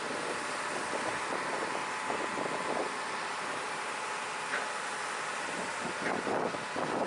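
Small car ferry under way, its engine running steadily, with wind gusting on the microphone.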